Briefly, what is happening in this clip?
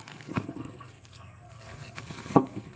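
Clear plastic wrap around a metal deodorant spray can crinkling as it is handled.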